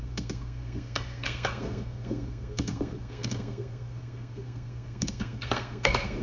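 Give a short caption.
Computer keyboard keys and mouse clicks, tapped at irregular intervals over a steady low hum.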